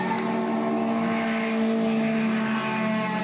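Live rock band playing loudly through a stadium sound system, recorded from within the crowd: long sustained, distorted notes, with a pitch that bends upward near the start.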